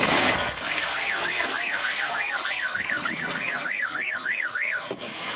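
A demolition charge at the base of a brick tower goes off in one sharp blast, followed by a rush of noise as the tower comes down. Straight after, a car alarm sounds, its tone rising and falling about three times a second, set off by the blast; near the end it switches to a repeated falling chirp.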